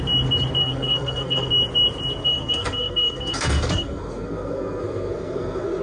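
Door-closing warning on a Fuxing high-speed train: a rapid high beeping for about three seconds, then the sliding door shuts with a loud thump a little under four seconds in. After it, the steady hum of the carriage.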